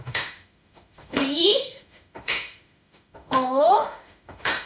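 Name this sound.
hand clap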